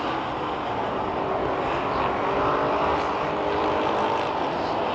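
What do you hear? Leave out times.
A field of dirt-track stock cars racing together, their engines making a steady combined drone whose pitches rise and fall as cars run through the turns and down the straights.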